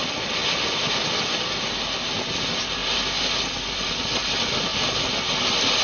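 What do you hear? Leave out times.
A 200-gram ground fountain firework burning, a steady rushing hiss of sparks that holds throughout.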